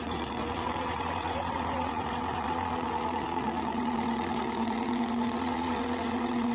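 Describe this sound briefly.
Belarus tractor's diesel engine running steadily at a constant pitch under load, pulling a tine harrow and levelling bar across tilled soil.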